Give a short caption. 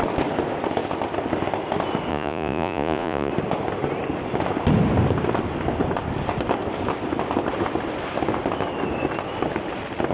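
Many fireworks going off at once: a dense, continuous crackling and popping of firecrackers and aerial shells.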